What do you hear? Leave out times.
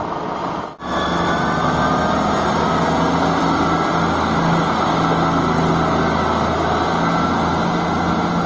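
Class 158 diesel multiple unit running along the platform.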